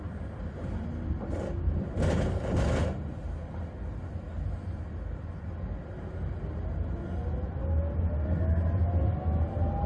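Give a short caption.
Tatra KT4D articulated tram heard from inside while riding: a steady low rumble of the running gear, with the traction motors whining and rising in pitch as the tram gathers speed.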